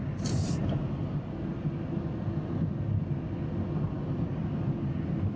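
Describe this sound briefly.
A car driving on a winding road, heard from inside the cabin: a steady low rumble of engine and tyres on the road.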